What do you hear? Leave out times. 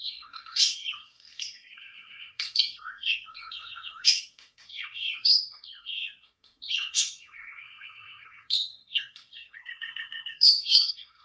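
Budgerigar chattering.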